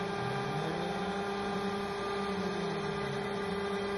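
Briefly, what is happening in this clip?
ShopBot CNC router spindle with a 1/8 inch end mill running steadily while cutting its first pass through sheet stock.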